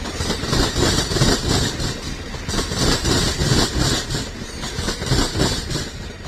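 Amtrak bi-level Superliner passenger cars rolling past: steel wheels rumbling and clacking over the rail joints in a quick, uneven rhythm, fading over the last second as the train moves away.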